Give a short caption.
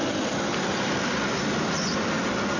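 Steady street traffic noise, with small motor vehicle engines running continuously.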